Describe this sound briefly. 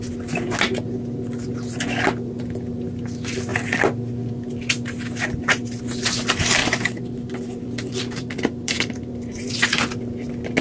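Paper pages of a disc-bound Happy Planner being flipped one after another.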